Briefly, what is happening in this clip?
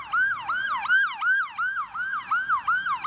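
Fire engine responding with its siren: the siren rises into a wail.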